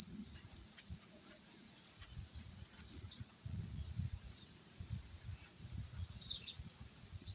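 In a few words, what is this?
parrot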